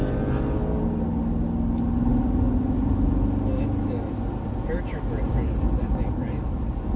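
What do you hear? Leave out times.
A Porsche sports car's engine heard from inside the cabin, running at moderate speed and pulling through the gears, its note rising and falling with throttle and shifts.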